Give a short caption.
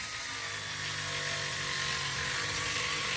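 Pneumatic wrench on an air hose running continuously as it drives a bolt in the front suspension.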